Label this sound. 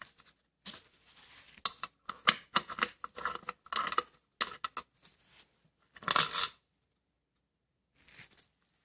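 ratchet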